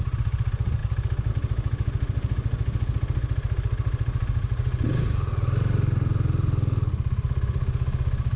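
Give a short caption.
A motorcycle engine running steadily at low road speed, heard from on board the bike as it is ridden in slow traffic.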